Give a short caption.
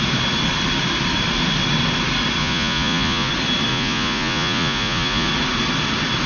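Electric food processor running steadily, a loud rushing noise with a thin high whine.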